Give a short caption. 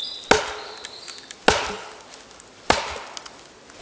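Wooden mallet striking the back of a hatchet and wooden wedges driven into a log to split it lengthwise.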